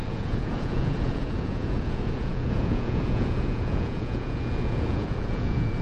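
Riding noise from a Kawasaki Ninja 400 at road speed: wind rushing over the microphone with the parallel-twin engine running underneath, a loud, steady din.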